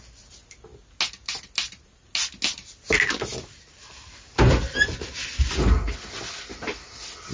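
A trigger spray bottle spritzing cleaner onto the radio cabinet: a quick series of short squirts over about two seconds. Near the end comes a faint rub of a cloth wiping the cabinet down.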